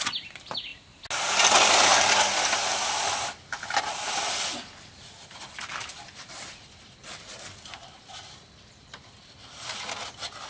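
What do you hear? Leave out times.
Plastering tools scraping on wet cement render: a straightedge rubbed across the wall and a trowel scooping mortar, in many short, rough strokes.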